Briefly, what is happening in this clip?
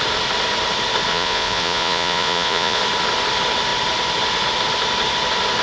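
Acer 3VKH CNC vertical knee mill running: a steady mechanical hum with an even, high whine.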